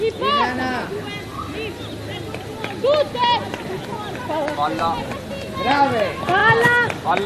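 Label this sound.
voices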